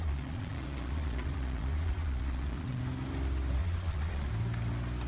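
Utility vehicle (side-by-side "mule") engine running under way on a trail, its speed rising and falling, with rain noise behind it.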